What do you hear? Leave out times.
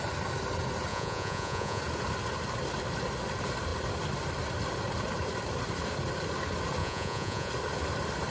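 A motor running steadily, an even mechanical hum and rush with no change.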